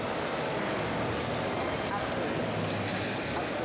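Steady background din of a large exhibition hall, with distant indistinct voices.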